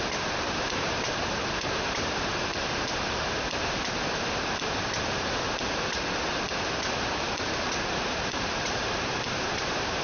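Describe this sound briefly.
Sperm whale echolocation clicks picked up by a deep-water hydrophone.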